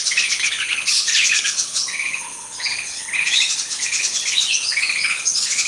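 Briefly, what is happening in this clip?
Small birds chirping and calling outdoors in many short, repeated high calls, with a steady high-pitched insect drone behind them.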